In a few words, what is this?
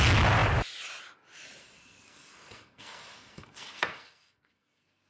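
toy vehicles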